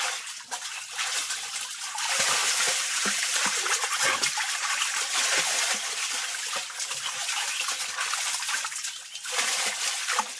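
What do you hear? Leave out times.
Water splashing and churning as a person swims through a pool.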